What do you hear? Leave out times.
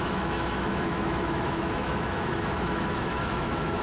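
Tractor-drawn belt hay merger running in the field, its pickup reels and conveyor gathering a windrow of cut hay, with a steady loud mechanical drone.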